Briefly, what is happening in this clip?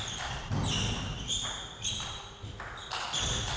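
Table tennis rally: the ball clicking off the rackets and the table in quick succession, with short high squeaks of players' shoes on the hall floor and a few low thumps of footwork.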